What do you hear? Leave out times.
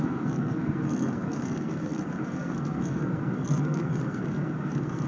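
Steady road and engine noise of a car driving on asphalt, heard from inside the moving car as an even low rumble. A faint high pulsing hiss comes and goes above it.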